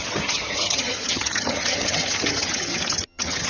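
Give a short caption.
Chicken pieces, red onion and capsicum sizzling on a gas barbecue's flat hotplate.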